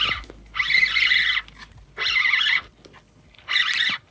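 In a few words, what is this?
fishing reel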